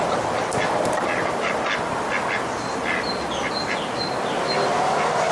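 White domestic ducks quacking in short calls at the water's edge, with faint high chirps behind and a sharp click about a second in.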